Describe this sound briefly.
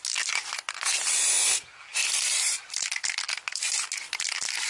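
Aerosol spray can of clear coat hissing in repeated bursts, stopping briefly between passes.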